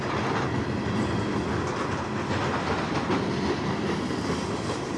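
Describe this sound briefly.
Freight train's tank cars and covered hoppers rolling past close by: a steady, loud rumble of steel wheels on rail, broken by repeated clicks as the wheels cross rail joints.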